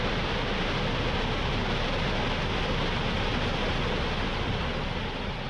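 Iadolina waterfall pouring into its plunge pool: a steady, dense rush of falling water, easing off a little near the end.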